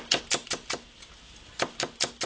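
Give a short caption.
Kitchen knife chopping garlic and pickled ginger on a cutting board.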